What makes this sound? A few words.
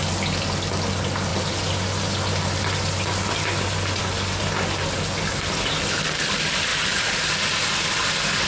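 frying fish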